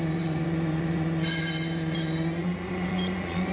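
Mori Seiki NH5000 DCG horizontal machining center's spindle running free at about 9,500 RPM with a steady hum. Higher whistling tones join about one and a half seconds in, and the hum steps up in pitch about two and a half seconds in as the spindle speeds up.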